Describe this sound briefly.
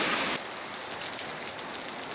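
Wind rushing over the microphone with tyre hiss from a bicycle rolling on a wet path.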